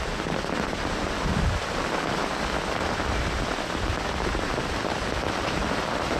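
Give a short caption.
Heavy rain falling on an umbrella held overhead and on the wet path and vegetation around, a dense, continuous patter of drops.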